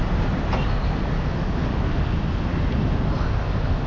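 Steady low wind rumble on the microphone of a camera riding on a moving bicycle.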